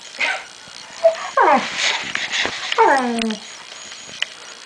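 Doberman puppy giving two short whining cries during rough play, each sliding down in pitch, about a second and a half apart, with a few sharp clicks around them.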